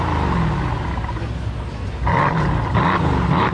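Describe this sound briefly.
Brabus 650's 4.0 biturbo V8 idling and blipped repeatedly, each short rev rising and falling back to idle.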